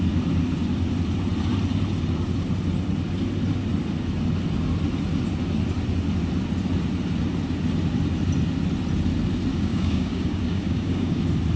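Maxxi NDR 102L rice combine harvester's engine running steadily under load as it cuts rice, a continuous low drone.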